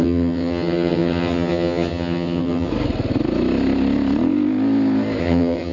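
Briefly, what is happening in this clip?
Kawasaki dirt bike engine racing, heard up close from the rider's onboard camera. The engine note keeps rising under throttle and dropping back as the rider shifts and rolls off, over and over.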